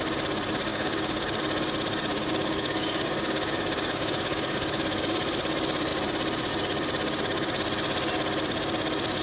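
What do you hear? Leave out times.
Film projector running: a steady, unchanging mechanical whir.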